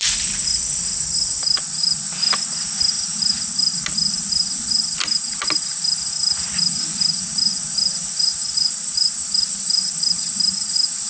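Evening insect chorus: a steady high trill with an evenly repeating chirp about three times a second. A few sharp clicks break in, the loudest just after the start and more around the middle.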